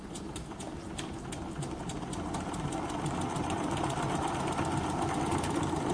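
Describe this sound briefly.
Small live-steam oscillating (wobbler) model steam engine running with a fast, even rhythm.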